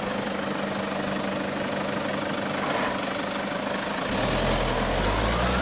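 Toyota Land Cruiser's engine running steadily at a slow off-road crawl, then pulling harder with a deeper, louder note about three and a half seconds in as the vehicle climbs over the crest of a dirt mound.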